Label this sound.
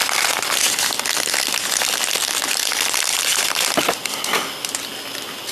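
plastic bag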